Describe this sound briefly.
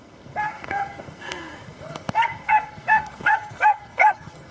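A dog barks in short, high-pitched barks while the two dogs chase each other in play.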